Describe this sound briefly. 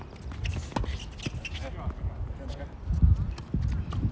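Tennis ball struck by racquets and bouncing on a hard court.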